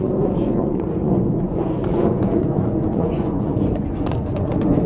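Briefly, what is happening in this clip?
Dog boots clicking and scuffing on brick pavers and snow as several dogs run and play, many sharp clicks scattered through, over a continuous low wavering sound.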